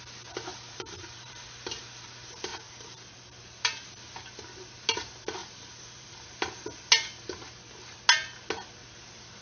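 A utensil scraping and knocking against the metal pressure-cooker pot as garlic, onion and ginger are stirred in hot oil, a dozen or so irregular strokes over a faint steady sizzle.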